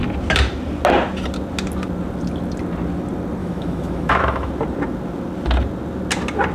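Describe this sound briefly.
Scattered knocks, clicks and light plastic clatter as eggs and the clear lid are handled on a MyMini electric egg cooker, over a steady low hum.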